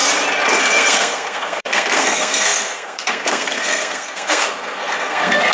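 Mechanical power press punching spatula blanks out of a steel sheet: repeated metallic strikes of the die over steady workshop machine noise, with a brief break a little over one and a half seconds in.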